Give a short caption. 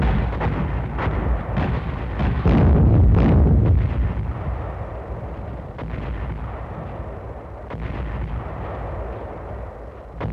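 Mortar fire and shell bursts.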